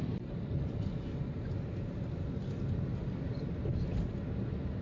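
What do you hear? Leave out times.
Road noise heard from inside a moving car's cabin: a steady low rumble of engine and tyres in city traffic.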